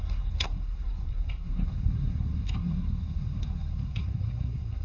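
Half-horsepower shallow well pump running with a low hum during priming, its tone dropping slightly about four seconds in. Sharp clicks and taps from hands working the fittings on top of the pump, the loudest about half a second in.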